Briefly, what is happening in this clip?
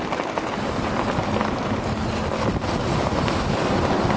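Strong wind buffeting the microphone, a continuous rumbling rush with crackles through it and no steady tone.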